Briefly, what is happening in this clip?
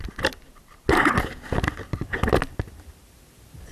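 Close handling noise of a camera being fixed onto an inflatable paddleboard's deck: scattered knocks, taps and rubbing.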